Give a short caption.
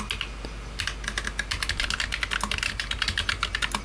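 Typing at about 65 words a minute on a Fnatic Streak65 low-profile keyboard with Fnatic Speed switches (rebranded Kailh Choc V2, dampened linear). It makes a dense, steady stream of short keystroke clicks with a few brief pauses.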